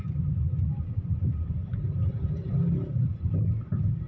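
Low, steady rumble of a car's engine and tyres heard from inside the cabin while driving.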